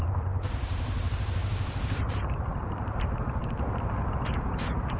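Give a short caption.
Heavy storm rain pouring down, a dense steady hiss over a deep rumble, with scattered sharp ticks of drops striking close by.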